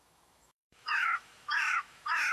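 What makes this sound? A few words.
bird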